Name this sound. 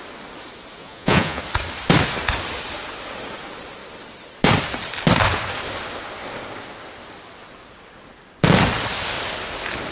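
fireworks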